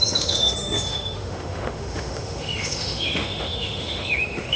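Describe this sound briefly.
Several songbirds singing in a dawn chorus.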